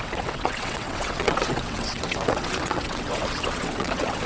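Water sloshing and splashing irregularly as several hunters wade through a shallow pond, picking up floating duck decoys.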